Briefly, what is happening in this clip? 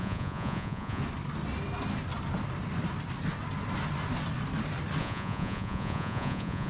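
A Heyn-built Berg- und Talbahn roundabout running, a steady rumble and clatter of its cars and gearing as they roll over the undulating track.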